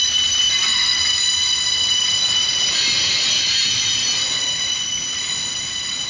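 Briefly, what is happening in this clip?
Railcar wheels squealing against the rails as a train rolls past: several steady high-pitched squeals at once that swell and fade, over the low rumble of the train.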